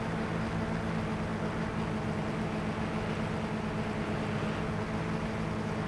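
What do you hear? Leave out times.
Small multirotor drone's electric motors and propellers whining steadily, picked up by the drone's own on-board microphone, with a constant rush of air over it.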